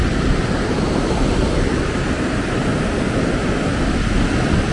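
Ocean surf and wind on the microphone: a steady rush of noise, heaviest in the low end, with a constantly fluttering low rumble.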